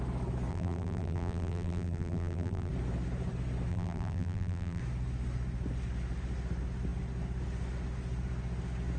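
Boat engine running at a steady cruise, a constant low drone, with wind and water noise over it.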